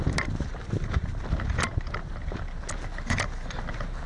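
Several sharp snaps at uneven intervals, two of them close together about three seconds in, over rustling and handling noise.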